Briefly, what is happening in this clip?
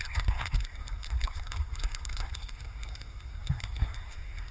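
A boat underway at sea, heard from a camera on its bow pulpit: a steady low rumble of wind on the microphone and water.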